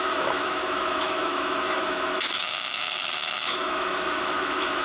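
MIG welder arc crackling in one weld burst of just over a second, about halfway through, over a steady machine hum. The arc strikes with the ground clamp on the cart, not on the workpiece, so the cart's steel top plate is carrying the welding current.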